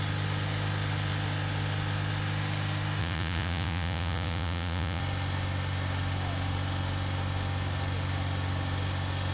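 Vauxhall Corsa engine idling steadily close up, running as the donor car to jump-start a car with a flat battery.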